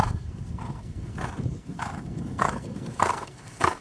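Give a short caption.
Ridden horse moving at a steady gait in a sand arena.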